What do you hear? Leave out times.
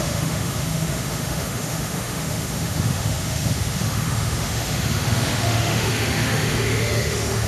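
A steady low engine hum, like a motor vehicle idling, over a constant noisy background.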